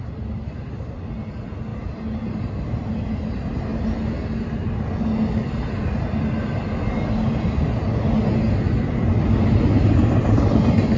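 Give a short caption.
Double-stack intermodal well cars rolling past on steel wheels, a continuous rumble of wheels on rail with a steady low hum underneath.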